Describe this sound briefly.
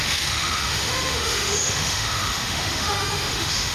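Outdoor park ambience: a steady low rumble with faint distant voices and a few faint, short, high bird chirps.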